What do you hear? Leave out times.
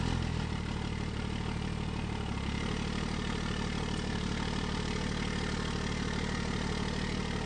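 Truck engine starting.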